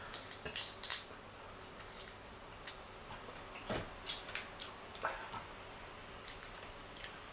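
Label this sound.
shrimp shell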